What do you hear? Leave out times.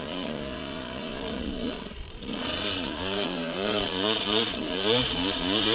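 Dirt bike engine under way, its revs rising and falling over and over as the rider accelerates and backs off.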